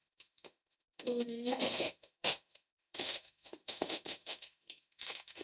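Football stickers and trading cards being handled: a run of quick crinkling and rustling noises, with a brief hum of a voice about one and a half seconds in.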